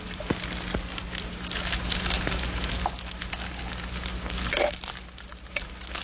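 A campfire crackling faintly, with scattered light clicks that fit a metal spoon knocking in a tin cup, over the hiss and hum of an old film soundtrack; a sharper knock comes about four and a half seconds in.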